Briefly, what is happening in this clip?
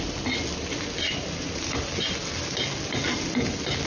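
Onion, garlic and coriander sizzling steadily in butter on a hot iron tawa, with a steel spatula scraping and tapping the pan in irregular short strokes as it stirs.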